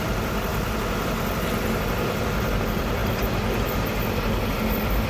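Steady engine and road noise heard from inside the cab of a moving vehicle, with tyres running on a wet road.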